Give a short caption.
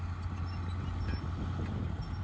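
Heavy diesel construction machinery running with a steady low drone.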